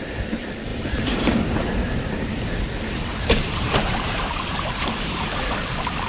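Titanium-frame mountain bike rolling over concrete with a steady rush of noise on the camera microphone, broken by a few sharp clacks and rattles of the bike over bumps, the loudest about three and a half seconds in.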